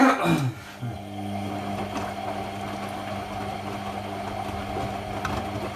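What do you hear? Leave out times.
AEG Lavamat 50435 front-loading washing machine in its main wash.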